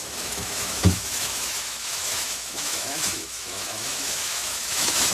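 Large foam packing sheets rubbing and rustling as they are pulled out of a cardboard shipping box, with a sharp thump about half a second in.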